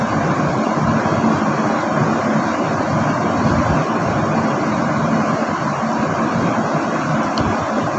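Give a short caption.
Steady background noise, an even hiss like a fan or distant traffic.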